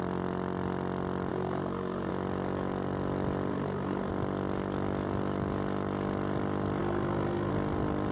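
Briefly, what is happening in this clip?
2021 Husqvarna 701 Supermoto's single-cylinder engine running at a steady highway cruise through its Wings aftermarket exhaust.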